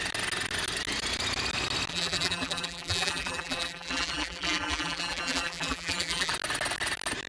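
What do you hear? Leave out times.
Cordless drill boring out the wheel stud through an over-torqued, seized lug nut, its motor whine rising and falling in pitch as the bit loads up in the steel.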